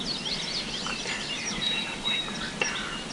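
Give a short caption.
Songbirds chirping and singing faintly, many short overlapping calls.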